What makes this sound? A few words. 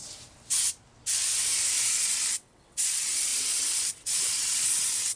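spray gun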